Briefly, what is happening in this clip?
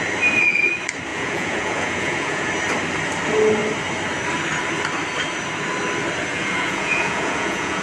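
Steady mechanical running noise of CNC machine-shop machinery.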